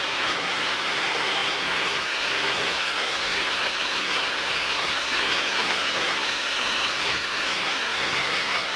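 Hailstorm: hailstones and heavy rain pelting down on a wooden arbor, pavement and lawn in a loud, steady, dense hiss.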